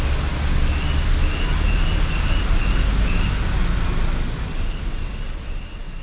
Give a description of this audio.
Matsu Pilgrimage Procession, Firecrackers and fireworks